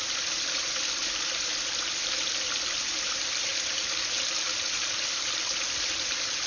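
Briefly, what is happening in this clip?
A small stream pouring through a notch in a low concrete sill into a shallow pool: a steady splashing trickle of water.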